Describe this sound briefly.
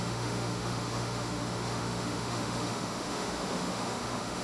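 Single-engine light aircraft's engine and propeller droning steadily in flight, heard from inside the cockpit.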